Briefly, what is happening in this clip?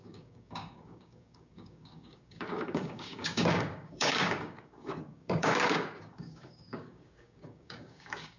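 A hand screwdriver driving a screw through a canopy-rail bracket into a plastic pedal-boat hull: light clicks.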